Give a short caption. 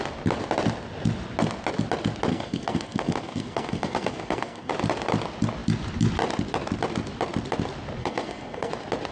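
Fireworks display.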